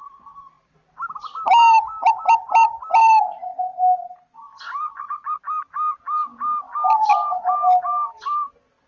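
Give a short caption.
Perkutut bangkok (zebra dove) singing steadily.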